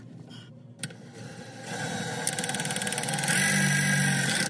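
Power drill driving a self-tapping screw through a hose clamp into the van's sheet-metal underbody. The motor builds up about one and a half seconds in, runs hardest near the end, then stops abruptly, followed by a few sharp clicks.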